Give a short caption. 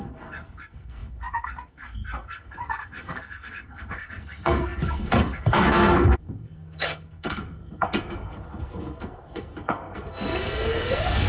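Cordless drill driving screws through a sheet of corrugated tin roofing into wooden framing.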